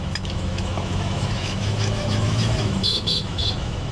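A butcher's cleaver chops once or twice into a wooden log block at the start. About three seconds in come a few short rasping scrapes as the meat pieces are scraped off the wooden block, over a low steady hum.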